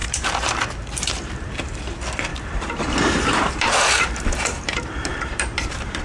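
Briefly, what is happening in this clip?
Rust scale and caked dirt crunching and clattering as they are knocked and flaked off a truck's rusted frame and suspension.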